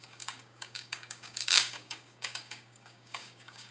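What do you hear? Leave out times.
Hands handling and turning over a fabric-covered Amazon Echo (2nd generation) smart speaker: scattered light taps, knocks and rustles.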